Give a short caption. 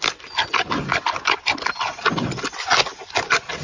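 Giant panda biting into and chewing a peeled bamboo shoot.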